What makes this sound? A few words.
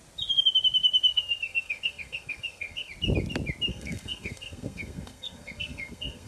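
bird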